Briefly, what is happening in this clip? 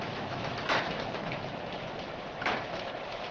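Heavy rainstorm on an old film soundtrack: steady rain.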